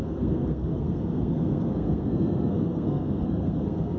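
Steady low rumble of a jet airliner in flight, engine noise and airflow heard from inside the passenger cabin.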